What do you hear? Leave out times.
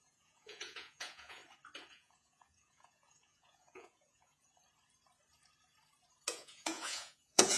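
A spatula scraping and knocking against a metal karahi as chicken in sauce is stirred: a few faint strokes early on.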